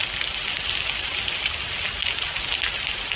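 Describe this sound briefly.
Crackling ambience.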